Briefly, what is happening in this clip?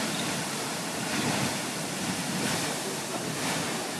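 Grand Geyser erupting: a steady rush of spouting and falling water and venting steam, swelling a little now and then.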